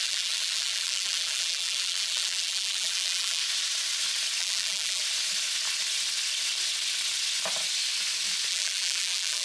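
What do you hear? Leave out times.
Oxtail pieces browning in hot oil in a pot, sizzling and spitting in a steady hiss.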